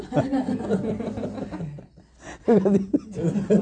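A man laughing, with a short pause about two seconds in before a louder burst of laughter.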